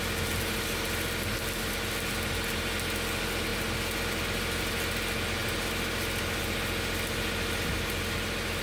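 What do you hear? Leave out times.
Stick-welding arc crackling and hissing as an electrode runs a bead on a steel pipe joint, over a steady engine drone.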